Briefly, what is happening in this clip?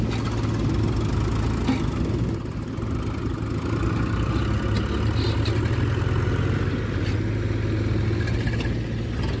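Diesel engines of a JCB 3DX backhoe loader and a Swaraj tractor running steadily while the backhoe digs earth and loads it into a tractor trolley.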